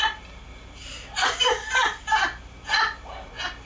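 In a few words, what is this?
laughter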